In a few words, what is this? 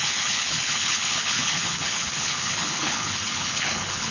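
frying food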